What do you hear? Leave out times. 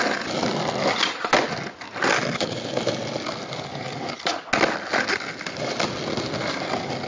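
Skateboard wheels rolling over a concrete driveway, broken about a dozen times at irregular intervals by sharp clacks of the board hitting the concrete as the skater warms up and attempts tricks.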